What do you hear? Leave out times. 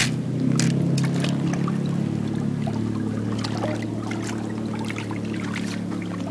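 Water sloshing and trickling in a plastic basin as grain is washed by hand, with scattered small splashes and clicks as wet grain is scooped into a bucket.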